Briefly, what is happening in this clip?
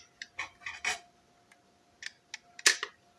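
Small clicks, scrapes and rattles of a plastic model railway coach being handled and prised apart with a small screwdriver, coming in clusters.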